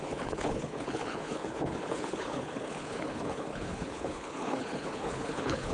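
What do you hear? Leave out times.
Fat bike being ridden along a trail: steady rolling noise from the wide tyres, with frequent small clicks and knocks from the bike rattling over the ground.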